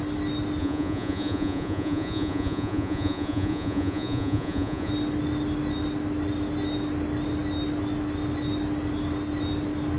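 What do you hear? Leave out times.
A steady, unchanging hum with one strong low tone and a faint wavering high whine above it.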